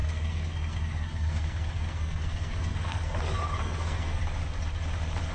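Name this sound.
car engine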